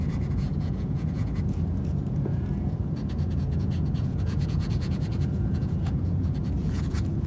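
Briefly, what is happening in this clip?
Graphite pencil drawing on sketchbook paper: a run of short, irregular scratching strokes, over a steady low room hum.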